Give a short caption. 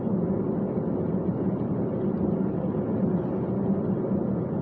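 Dump truck driving along, its engine and tyre noise making a steady, even drone with no change in pitch.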